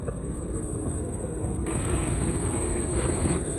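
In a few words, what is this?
car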